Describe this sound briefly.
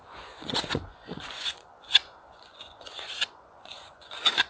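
A small hand trowel scraping and scooping packed snow out of a fire pit: irregular crunching scrapes.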